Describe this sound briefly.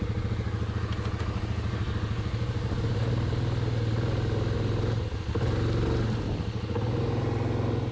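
Yamaha Grizzly 700 ATV's single-cylinder engine running steadily while the quad sits bogged in mud.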